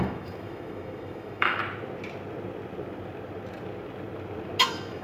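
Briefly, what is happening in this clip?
Three separate knocks against a stainless steel saucepan as butter is dropped in from a plate and a wire whisk goes in. The last is a sharp, ringing metal clink. A steady low hiss runs underneath.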